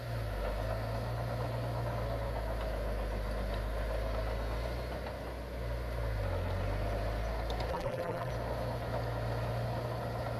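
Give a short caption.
Diesel engines of heavy earthmoving machinery running under load, a steady low drone.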